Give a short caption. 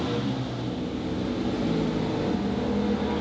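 Porsche 911 GT3 RS flat-six engine running, its pitch shifting up and down.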